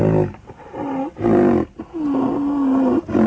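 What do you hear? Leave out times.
White rhinoceros calling.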